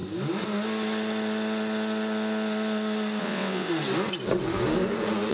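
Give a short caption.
Skoda Fabia RS Rally2's turbocharged 1.6-litre four-cylinder engine driven hard on track.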